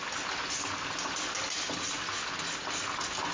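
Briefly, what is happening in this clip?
Chicken wings deep-frying in a pot of oil, a steady sizzle, with metal scraping and clanking as pandan sticky rice is spooned from a metal strainer into an aluminium steamer tier.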